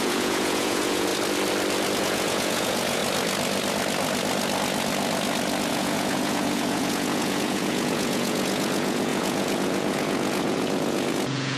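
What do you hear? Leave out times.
Fairey Firefly's Rolls-Royce Griffon V-12 piston engine running with its propeller turning.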